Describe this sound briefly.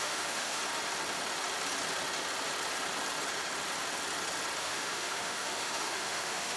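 Kubota ARN460 combine harvester running steadily as it cuts rice.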